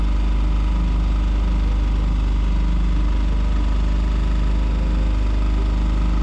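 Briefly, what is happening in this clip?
A small sailboat's motor runs steadily under way with an even drone.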